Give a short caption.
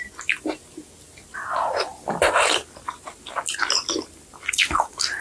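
A person eating kimchi sujebi: wet chewing of the soft dough and kimchi, with many small mouth clicks.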